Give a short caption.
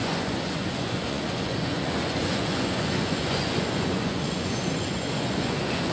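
Freight train of covered hopper cars rolling past: a steady rumble and roar of steel wheels on the rails, mixed with wind on the microphone.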